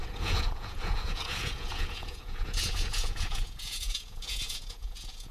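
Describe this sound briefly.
Water draining out through the holes of a stainless steel sand scoop lifted from a lake.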